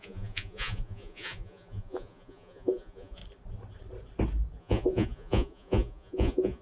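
Marker pen writing on a whiteboard: an irregular run of short strokes and taps, with a couple of longer hissing strokes about half a second in.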